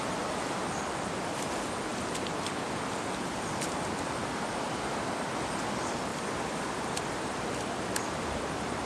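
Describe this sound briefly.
Steady rushing noise of a rain-swollen river in flood.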